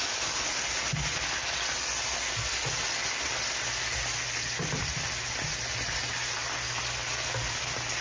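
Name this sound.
frying chicken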